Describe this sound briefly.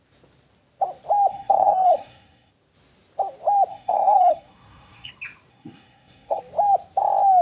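Spotted dove (derkuku) cooing.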